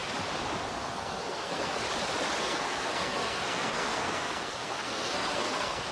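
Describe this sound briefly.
Small Black Sea waves breaking and washing up over a shell-strewn beach.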